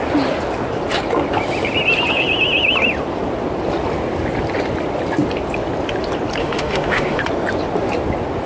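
A wild bird's call: one fast, wavering trill lasting just over a second, about two seconds in, over a steady outdoor hiss with a few scattered faint clicks.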